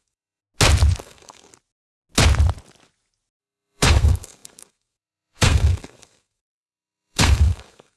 Sound effects > Animals
custom lizard insomiac inspired footstep 06252025
custom sound of insomiac inspired lizard footstep sound.
animal, animalistic, bass, beast, creature, demon, designed, dinosaur, dragon, evil, fantasy, foot, footstep, giant, gigantic, heavy, huge, insomiac, lizard, medieval, monster, monsterous, mutant, prehistoric, spiderman, step, stomp, thump, walk